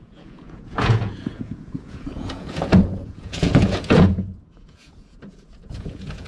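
Stored junk being moved and knocked about by hand: a few thuds and scrapes, the loudest about four seconds in.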